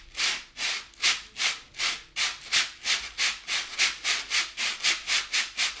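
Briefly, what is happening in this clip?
A man imitating a steam locomotive pulling away, with his mouth and breath.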